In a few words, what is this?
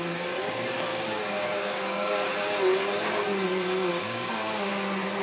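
vacuum cleaner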